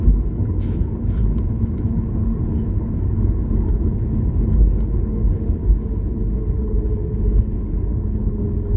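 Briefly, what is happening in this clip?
Cabin noise of a Boeing 737 MAX 8 taxiing on its idling CFM LEAP-1B engines: a steady low rumble with a steady hum, and a few faint ticks.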